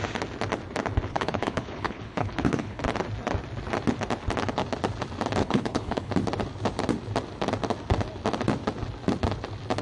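Fireworks display: a dense, irregular barrage of shell bursts and crackling, with sharp bangs following one another several times a second.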